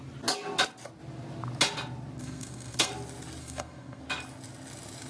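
Stick (arc) welding inside the bore of a truck drive-shaft universal-joint yoke: the electrode is struck against the metal several times, giving sharp metallic cracks and clicks with short bursts of crackle as the arc catches. A steady low hum runs underneath.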